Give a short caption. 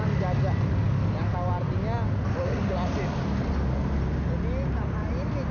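Steady road-traffic noise from cars and minibuses passing close by, with a man talking over it.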